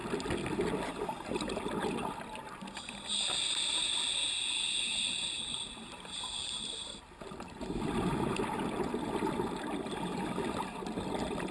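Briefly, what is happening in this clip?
A scuba diver breathing through a regulator underwater.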